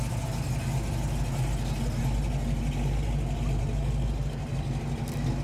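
A 1955 Chevrolet's engine and exhaust running steadily as the car drives slowly past at low speed, with a low, even exhaust note.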